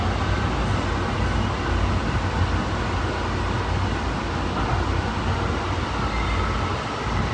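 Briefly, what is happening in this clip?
Steady running noise heard inside a Honolulu Skyline driverless electric metro car under way: a continuous low rumble of steel wheels on rail with a faint whine above it.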